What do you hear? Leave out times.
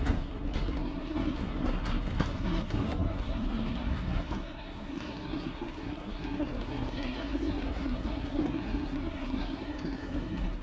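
Wind buffeting and rolling noise picked up by a handlebar-mounted GoPro Hero 9 on a moving bicycle, with a few sharp knocks as the bike jolts over bumps.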